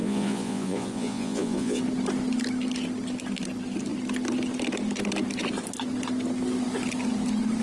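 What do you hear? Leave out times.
Wiring and plastic connectors being handled and routed under a car's dashboard.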